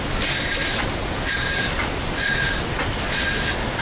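Double-edge safety razor (Phoenix Artisan Accoutrements DOC with a Personna Red blade) scraping through stubble on a lathered scalp: four short, faint strokes about one a second.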